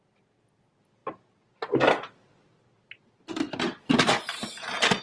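Instant Pot's plastic lid being handled and fitted on the pot: a light click, a short scrape, then a run of knocks and clatter in the second half.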